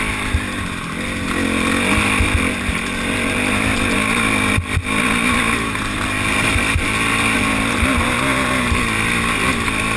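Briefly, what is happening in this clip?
Dirt bike engine running close to the microphone while riding a rocky trail, its pitch rising and falling with the throttle. Sharp knocks and rattles sound here and there as the bike goes over stones.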